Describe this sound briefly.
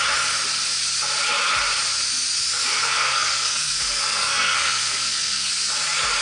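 Airless spray gun of a Dino Power 6555 sprayer spraying onto a wall.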